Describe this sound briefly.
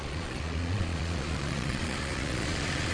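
Street traffic: cars driving past.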